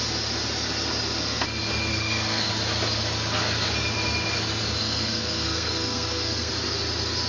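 Steady mechanical noise of a machine running, a low hum under a hiss, cutting off abruptly about a second before the end.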